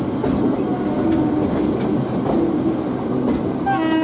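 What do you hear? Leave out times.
Onboard sound of an Indian Railways suburban EMU local train running along the track: steady rolling noise with wheels clattering over rail joints.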